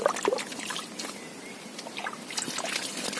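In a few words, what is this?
grass rustling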